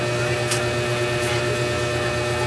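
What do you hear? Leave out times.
Steady electrical mains hum, with faint scattered clicks and scrapes from a tool working hardened, cement-like dried thermal paste off a laptop's CPU cooler.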